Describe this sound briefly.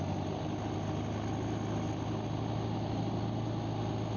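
Diesel engines of a Yanmar AW70GV tracked combine harvester and a bogged-down Mahindra tractor running together.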